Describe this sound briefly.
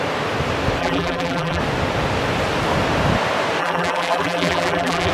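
Wind blowing on the microphone.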